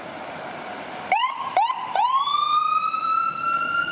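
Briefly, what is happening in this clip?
Fire engine's diesel running.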